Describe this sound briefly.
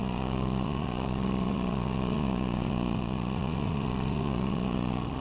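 Polaris Scrambler 850 ATV's parallel-twin engine running close up from on board, its revs rising and falling with the throttle.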